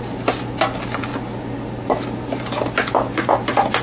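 Metal spoon clinking and scraping against a stainless steel mixing bowl while stirring dry flour and cornmeal. A few scattered clinks at first, then a quick run of clinks in the last second and a half.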